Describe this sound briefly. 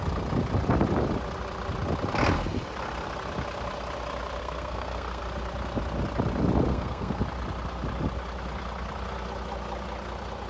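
Scania P93 hooklift truck's diesel engine running, its level swelling and easing several times.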